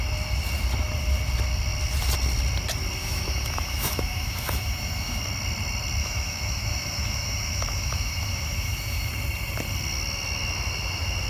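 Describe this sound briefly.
Chorus of night insects, a steady high trilling in several pitches.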